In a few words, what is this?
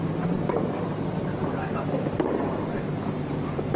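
tennis ball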